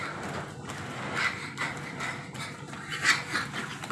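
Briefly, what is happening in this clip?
Soft, irregular footsteps and taps on a hard tiled floor, with faint low voices or whispering under them.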